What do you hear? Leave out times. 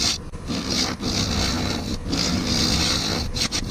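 Lathe gouge cutting a spinning cast-resin vessel, a steady scraping as the tool peels off ribbon shavings, with the lathe running underneath.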